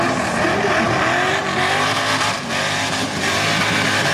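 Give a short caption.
Rock bouncer buggy's engine at high revs under load on a steep dirt hill climb, its pitch swinging up and down as the throttle is worked.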